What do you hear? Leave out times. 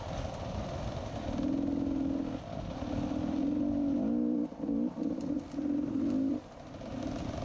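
Enduro dirt bike engine under way.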